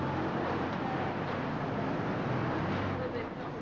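Steady vehicle noise: an engine's low hum under a loud rushing sound, easing off near the end.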